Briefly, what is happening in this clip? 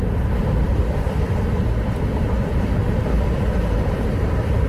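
Steady road and engine rumble heard from inside a Ford Transit camper van cruising on a freeway.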